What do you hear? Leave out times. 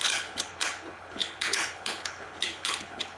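Irregular metallic clicks and taps from bolts, nuts and a wrench as hardware is fitted and tightened in a plywood jig with aluminium rails.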